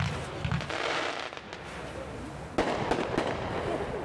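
Galactic Seige 32-shot multi-shot fireworks cake by Cannon firing: sharp bangs of shells bursting, several close together in the first second, then a spell of crackling, then three more bangs about a third of a second apart near the end.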